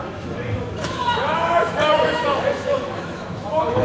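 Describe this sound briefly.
Shouting voices in a large hall during a kickboxing bout.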